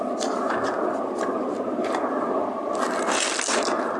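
Paper instruction booklet rustling as it is handled, with a few light clicks and one louder, brief crinkle of paper about three seconds in, over a steady background noise.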